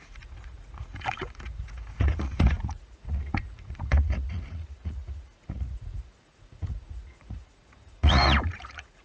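Water slapping and lapping against the hull of an RC catamaran speedboat sitting on the water, heard through its onboard camera, with irregular low thumps and knocks. A short louder burst with a rising-and-falling tone comes near the end.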